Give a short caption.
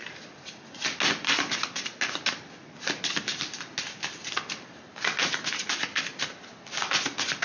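A deck of tarot cards being shuffled by hand: repeated bursts of cards slapping and rustling against each other, with short pauses between.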